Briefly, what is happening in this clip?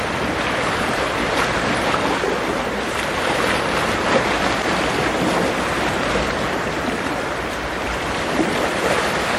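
Steady wind and water noise at the shore.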